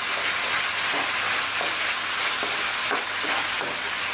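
Fried tofu, green chilies and tauco sauce sizzling steadily in a hot wok while a spatula stirs and scrapes through them, with irregular scraping strokes against the pan.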